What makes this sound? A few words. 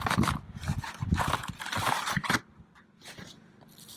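packaging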